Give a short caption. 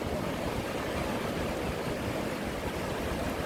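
Ocean surf washing steadily onto a beach.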